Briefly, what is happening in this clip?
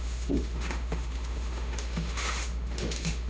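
Cardboard hobby box of Skybox Metal Universe hockey cards being opened and its foil card packs handled: scattered taps, clicks and crinkles.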